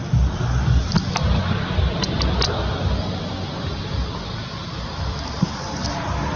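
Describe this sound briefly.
Outdoor ambience of insects making a steady high-pitched drone.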